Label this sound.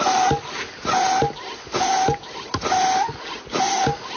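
air pump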